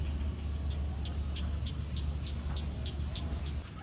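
Outdoor ambience: a steady low rumble of wind on the phone's microphone, with a faint insect chirping about three times a second. The rumble drops away abruptly near the end.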